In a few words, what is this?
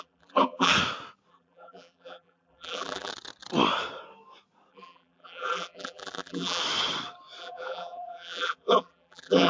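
breathing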